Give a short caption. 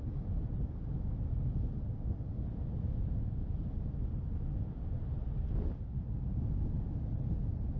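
Steady low rumble of wind on the microphone and rolling road noise from a velomobile in motion.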